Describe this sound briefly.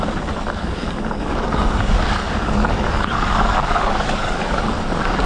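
Canyon Spectral CF 7 full-suspension mountain bike rolling fast down a rocky dirt trail: knobby tyres crunching over gravel and the bike rattling over bumps, with wind rushing over the camera microphone.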